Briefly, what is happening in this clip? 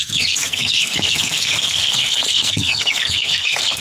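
A crowd of young chicks peeping continuously, many high-pitched cheeps overlapping, with occasional soft knocks and rustles underneath.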